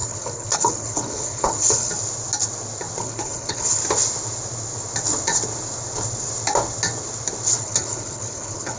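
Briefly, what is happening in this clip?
Ground pork with onion and garlic sizzling in a stainless steel pot while it is stirred, with irregular scrapes and clicks of the stirring utensil against the metal. The meat's released juices are cooking off as it dries out.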